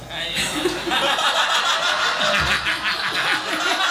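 A woman laughing hard into a handheld microphone: a long run of rapid, breathy laughs starting about half a second in.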